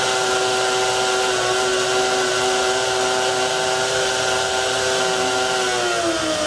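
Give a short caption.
Hamilton Beach blender's brushed motor running empty, overvolted to 250 volts from a Variac and overheating: a loud, steady high whine.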